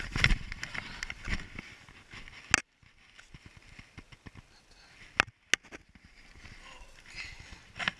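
Mountain bike clattering over a rough dirt singletrack: a dense rattle of the frame and chain with tyres crunching on dirt and rocks, ending in one sharp knock about two and a half seconds in. After a sudden cut the rest is much quieter, with two sharp clicks in the middle and faint trail noise.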